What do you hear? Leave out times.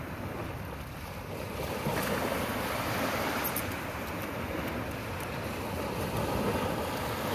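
Sea waves breaking and washing ashore.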